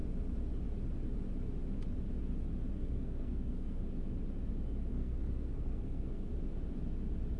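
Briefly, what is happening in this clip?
Steady low rumble of an idling car, unchanging throughout.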